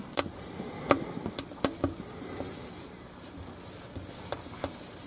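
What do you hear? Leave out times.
Kindling crackling in a small wood stove as the fire catches, with sharp pops scattered throughout.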